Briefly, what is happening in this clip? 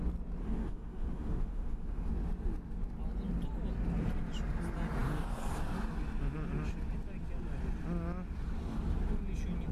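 Steady low road and engine rumble heard inside a moving car's cabin, unchanging throughout.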